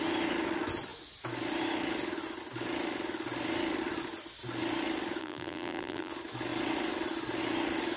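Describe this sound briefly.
Airless paint sprayer spraying paint onto a board ceiling: a loud, steady hiss from the spray tip over a steady pump hum, in long passes. It cuts off briefly several times as the trigger is let go.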